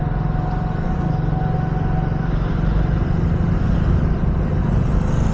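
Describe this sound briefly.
Riding noise from a motor scooter on a city road: the scooter's engine and tyres give a steady low rumble.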